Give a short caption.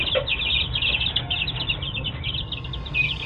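A flock of young chicken chicks peeping: many rapid, high chirps overlapping.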